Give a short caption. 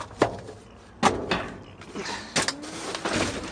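Trash being rummaged through inside a dumpster: five sharp knocks and clatters of cans, bottles and paper being shifted, with rustling in between.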